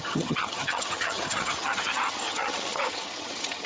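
A puppy panting, short breaths at about three a second.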